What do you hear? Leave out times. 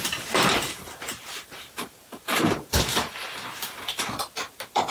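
Scattered faint knocks and clicks of someone moving about and handling things out of view.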